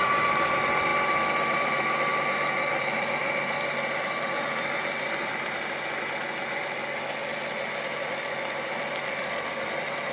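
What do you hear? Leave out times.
Small electric pump and fan motors of radio-controlled fire-fighting models running steadily with a high whine as they pump and spray water.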